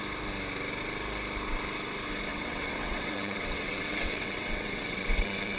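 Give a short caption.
Walk-behind rotary lawn mower's small single-cylinder engine running steadily while cutting grass, dipping briefly in pitch a few times, with a few short thumps.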